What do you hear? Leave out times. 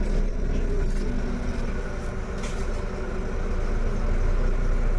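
City bus engine and drivetrain running, heard from inside the passenger cabin as the bus drives through town.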